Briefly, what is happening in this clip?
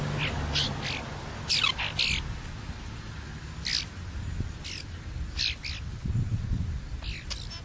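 Small birds chirping at a ground feeding spot: about a dozen short, sharp calls in small clusters.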